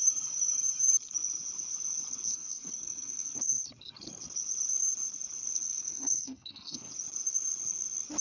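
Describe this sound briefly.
Aluminum spinning on a lathe being bored with a homemade cutting tool.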